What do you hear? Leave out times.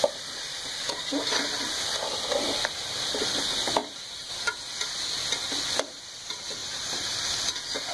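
Beef pieces frying and sizzling in a metal pot while a metal spatula stirs and scrapes them, with scattered knocks of the spatula against the pot.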